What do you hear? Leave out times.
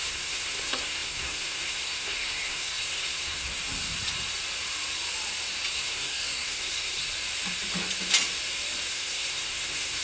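Steam hissing steadily from rebuilt Bulleid Battle of Britain Pacific 34053 as it stands at the platform.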